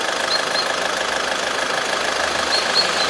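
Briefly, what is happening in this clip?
Level-crossing warning bell (Läutwerk) ringing continuously in rapid, even strokes, signalling that the crossing is closed with the barriers down.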